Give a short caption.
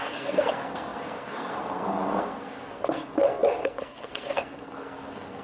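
A wooden paint stick scraping and knocking inside a plastic cup as epoxy resin is scooped out. It comes in several short spells with pauses between.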